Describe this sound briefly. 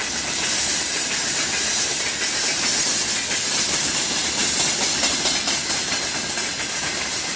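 Train of empty freight gondola cars rolling past at speed, its wheels running steadily and loudly on the rails.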